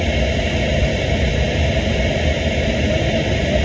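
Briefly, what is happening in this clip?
Steady flight-deck noise of a Boeing 737-800 descending on approach: a continuous rush of airflow over the airframe mixed with engine rumble.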